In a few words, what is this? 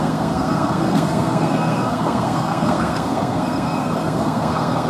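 reversing alarm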